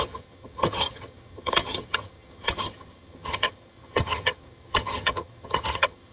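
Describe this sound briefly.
Knife chopping green chillies on a plastic cutting board.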